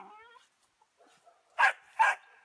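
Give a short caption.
A three-month-old West Siberian Laika puppy barking at a wild boar: high, yappy barks in bursts of two to four, some trailing off into short whines.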